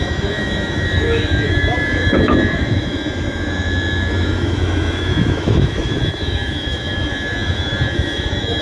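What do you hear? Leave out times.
Electric locomotive E68066 creeping forward while shunting, its electrical equipment giving a steady high whine over a low hum.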